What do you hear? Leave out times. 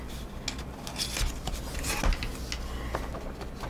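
Plastic shrink wrap being slit and torn off a sealed trading card box with a box cutter, crinkling, with several sharp clicks spaced through it as the cardboard box is handled.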